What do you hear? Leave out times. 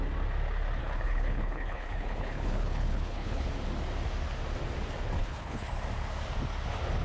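Street traffic noise on rain-wet city streets, heard from a moving bicycle, with a steady heavy low rumble.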